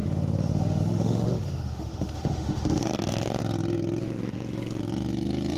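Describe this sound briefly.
Racing riding lawn mower's engine running hard, repeatedly revving up and dropping back.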